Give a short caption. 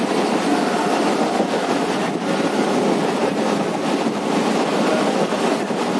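Electric suburban local train running at speed, heard from on board.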